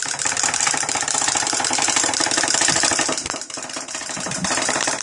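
Wind-up clockwork motor of a 1998 Burger King Rugrats Hopping Chuckie toy running down after being wound. It makes a rapid, steady rattle as the small plastic toy hops on a hard surface.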